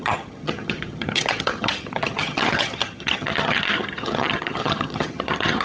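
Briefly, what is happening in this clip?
A plastic bag of peeled garlic cloves crinkling as the cloves are poured and clatter into the plastic bowl of a manual pull-cord food chopper, among sharp clicks of the chopper being handled.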